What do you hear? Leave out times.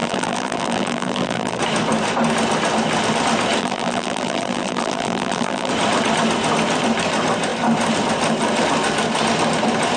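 Singer slant-shank sewing machine, driven by a treadle, running steadily through free-motion stitching with the feed dogs covered.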